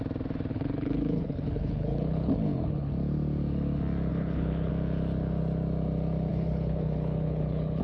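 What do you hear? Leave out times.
Yamaha YZ dirt bike engine heard from the rider's helmet.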